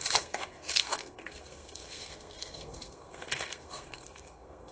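Short crackly rustles and scrapes of a plastic container and gritty potting soil being handled as soil is tipped in and pressed around a potted succulent: a cluster in the first second and another about three and a half seconds in, faint in between.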